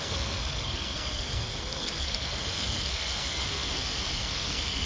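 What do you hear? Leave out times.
BR Standard Class 9F 2-10-0 steam locomotive No. 92203 hissing steam as it runs slowly in, with steam blowing from its open cylinder drain cocks. The steady hiss grows gradually louder as the engine draws near.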